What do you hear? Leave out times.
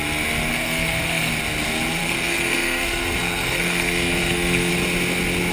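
The engine of a towing speedboat running at steady speed over wind and rushing water.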